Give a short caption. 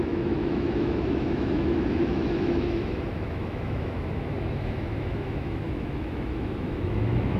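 Boeing 747-8F freighter's four GEnx turbofan engines running at taxi power as the jet rolls slowly past: a steady jet whine over a low rumble.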